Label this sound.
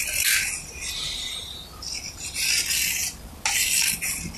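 hand rubbing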